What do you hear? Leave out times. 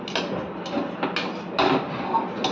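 Slotted metal spatula scraping and knocking against a metal kadhai while stirring a thick, sticky chana dal and sugar-syrup mixture, with irregular clinks and scrapes.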